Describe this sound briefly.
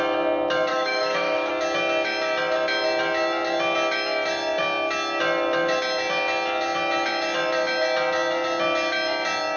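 A set of five bronze church bells tuned in C plus a small sonello, hung still and struck by clappers pulled on ropes: a fast, continuous Reggio Emilia-style sbacioccata pattern.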